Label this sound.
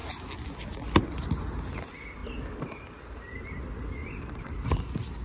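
outdoor ambience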